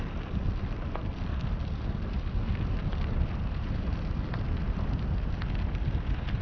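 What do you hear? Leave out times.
Bicycle tyres, pumped to 60 psi, rolling over a gravel path: a steady crackling rush of small stones with many tiny clicks, over a low rumble of wind on the camera.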